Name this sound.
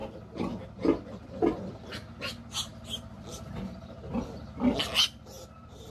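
piglet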